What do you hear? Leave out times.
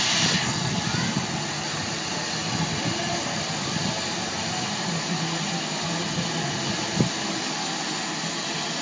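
Steam hissing steadily from Bulleid Battle of Britain class steam locomotive 34070 Manston while it stands at rest, with a few light knocks.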